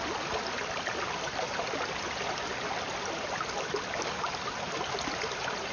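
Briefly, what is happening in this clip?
Steady flowing water, like a trickling stream.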